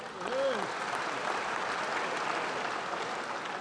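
Audience in a large session hall applauding: the clapping builds within the first half second, holds steady and thins near the end.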